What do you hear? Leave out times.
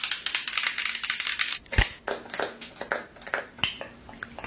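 Long acrylic fingernails tapping and scratching on a plastic lotion bottle.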